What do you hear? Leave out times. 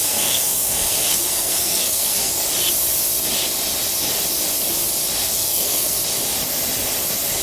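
Pop-up lawn sprinkler spray heads hissing as compressed air from a small air compressor forces the last water out of the irrigation line during a winterizing blowout.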